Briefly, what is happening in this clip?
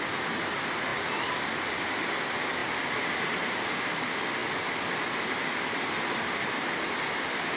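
Fast-flowing floodwater rushing over a road, a steady, unbroken rush of turbulent water.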